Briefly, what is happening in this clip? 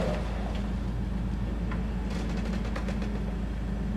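Hydraulic excavator demolishing a brick building: its diesel engine runs steadily throughout, with repeated bursts of crunching and clattering as the bucket breaks into the brick masonry and rubble falls.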